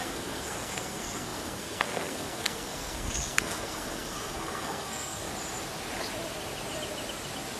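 Steady outdoor ambience, an even hiss, with a few short, high-pitched bird chirps scattered through it and an occasional faint click.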